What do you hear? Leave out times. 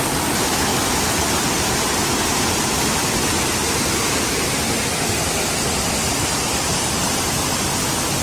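Waterfall and cascading stream rushing steadily.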